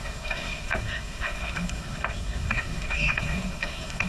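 Distant sharp pops of a football being kicked on an artificial pitch: two clear strikes, one about a second in and another just past two seconds, with fainter ticks between them.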